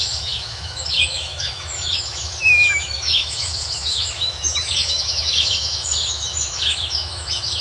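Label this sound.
birds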